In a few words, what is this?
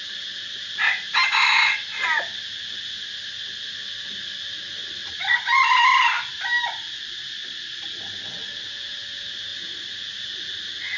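rooster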